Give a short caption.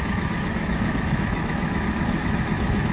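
JCB 3CX backhoe loader's four-cylinder diesel engine running steadily.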